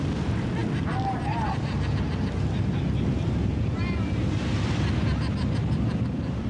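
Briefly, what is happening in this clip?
Lifted mud-bog pickup's engine running loud and steady as the truck churns through a mud pit, with spectators shouting now and then over it.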